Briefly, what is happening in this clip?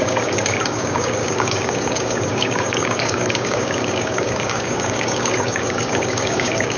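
Garden fountain water trickling and splashing steadily, with many small drips and splashes.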